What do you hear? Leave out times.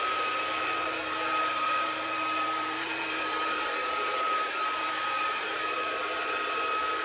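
Hand-held hair dryer blowing steadily with a constant whine, used to push wet acrylic paint across a canvas.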